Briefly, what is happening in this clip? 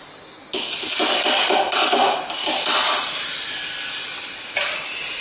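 Screwdriver and wire terminal working at a battery's terminal screw: irregular light metallic clicks and scrapes in short bursts, as the negative lead is fastened down.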